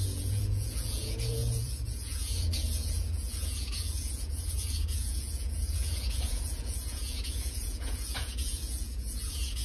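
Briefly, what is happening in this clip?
Knife blade being rubbed back and forth across an 800-grit Naniwa Chosera whetstone in repeated sharpening strokes.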